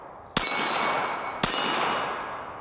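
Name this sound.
pistol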